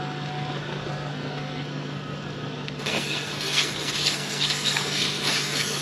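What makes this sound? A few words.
tyre deflator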